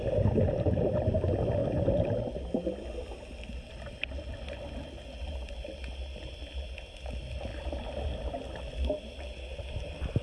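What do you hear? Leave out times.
Underwater sound of scuba diving: a muffled low rush and gurgle of regulator breathing and exhaled bubbles, swelling and fading irregularly with the breaths.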